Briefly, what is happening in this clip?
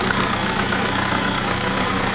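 Steady diesel-tractor-style engine idling sound with a low, even hum, coming from a modified remote-control toy tractor as it drives; the pitch never rises or falls with the toy's movement.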